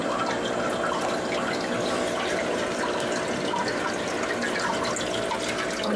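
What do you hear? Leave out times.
Water trickling and dripping steadily in a home aquarium as its water is circulated, with a faint steady hum underneath.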